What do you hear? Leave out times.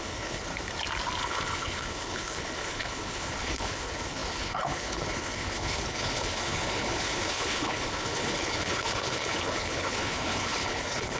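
Hot water being poured from a small camp cook pot into a plastic measuring cup and on into a freeze-dried meal pouch, over a steady faint hiss. Several sharp clinks of the pot's handle and the cups being handled.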